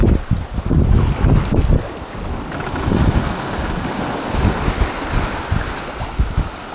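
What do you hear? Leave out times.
Wind buffeting the microphone in uneven gusts over the rush of sea water past the hull of a small sailing yacht under sail in open water.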